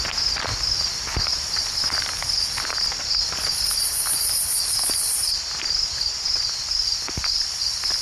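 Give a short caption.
Night-time outdoor ambience of crickets chirring steadily.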